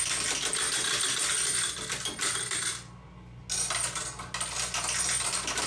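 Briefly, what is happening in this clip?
Electric coin counting machine running coins through to count them, a dense rapid rattle of metal coins with a thin steady high whine.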